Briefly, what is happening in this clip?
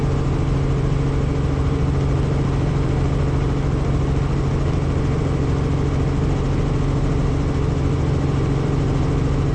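Helicopter in flight: a steady, unchanging engine and rotor drone with a constant hum.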